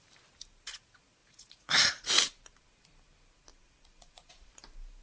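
A person crying sniffs hard, in two quick pulls about one and a half seconds in, with small clicks and mouth noises around it.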